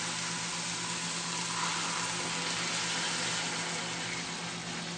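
Chicken fillets sizzling steadily in a nonstick frying pan, grilled without oil, with a little water poured in from a jug near the end to finish the browning. A low steady hum runs underneath.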